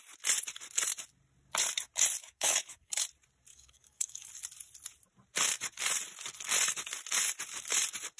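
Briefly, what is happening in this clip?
Slime kneaded and pressed by hand: dense crackling and popping clicks, changing in texture from clip to clip.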